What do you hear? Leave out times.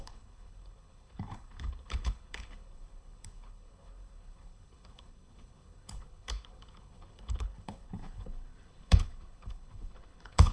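Computer keyboard keys tapped one at a time at irregular intervals, as Blender shortcut keys are pressed during modelling.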